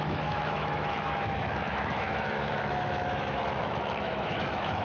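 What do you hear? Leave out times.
Auster T.7 light aircraft's single piston engine droning as it flies past.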